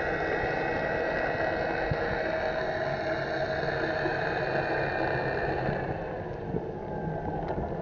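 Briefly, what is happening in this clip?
Underwater sound as the camera goes under.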